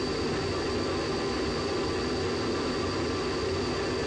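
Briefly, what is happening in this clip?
Space Shuttle solid rocket booster burning at full thrust during ascent, heard through a camera mounted on the booster itself: a loud, steady, dense rush of noise with a steady high tone running through it.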